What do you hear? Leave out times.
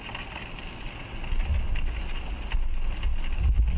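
Salmon fillet sizzling in butter in a foil pan on a barbecue grill, a steady hiss.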